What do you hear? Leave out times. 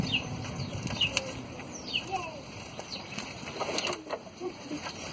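Birds chirping, with a few separate sharp clicks from a socket ratchet turning the oil-pan drain plug.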